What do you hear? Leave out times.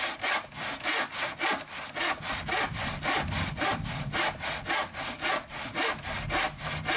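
Hand saw cutting through wood in steady back-and-forth strokes.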